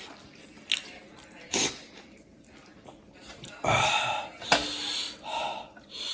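Chewing and breathy mouth sounds of a man eating soft buckwheat dhido with greens by hand, with a few sharp taps against the metal bowl.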